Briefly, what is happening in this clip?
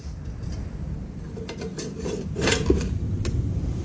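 Thin nichrome wire being threaded and tied onto an icemaker's metal ice-cutter grid: continuous rubbing and scraping with many small metallic clicks and rattles.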